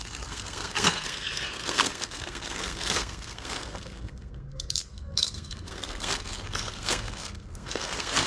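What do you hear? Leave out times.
Packaging crinkling and rustling as it is unwrapped by hand to take out a new goalkeeper glove, in irregular crackles with some tearing.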